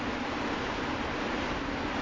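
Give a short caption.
Steady factory background noise: an even, unchanging rush with a low hum beneath it and no distinct events.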